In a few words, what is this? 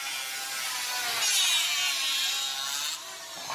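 power tool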